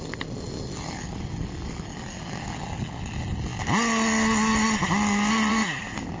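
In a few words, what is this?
chainsaw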